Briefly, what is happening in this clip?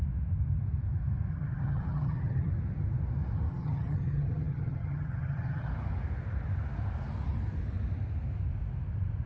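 Jet airliner engines running, heard from a distance as a steady low rumble with a rushing noise that swells and wanes, fading slowly over the whole stretch.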